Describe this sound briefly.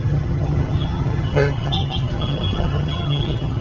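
Busy roadside street ambience: a steady rumble of passing traffic.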